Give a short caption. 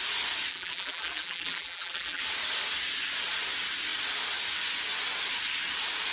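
Water spraying from a handheld shower head onto a dog's wet fur in a plastic tub.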